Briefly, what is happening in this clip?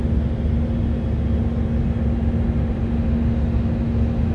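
Cabin noise of an Airbus A319-132 climbing: its IAE V2500 turbofan engines drone steadily under the wing, a deep rumble with a constant hum over it.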